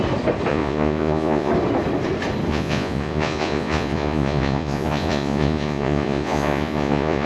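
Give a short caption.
Moving passenger train heard from an open carriage window: steady running noise with the wheels clattering over the rail joints.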